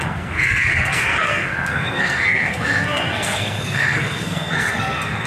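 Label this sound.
crow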